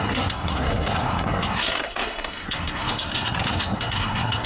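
Scattered sharp knocks and clacks of hard objects striking, over a steady background noise, with one louder crack about one and a half seconds in.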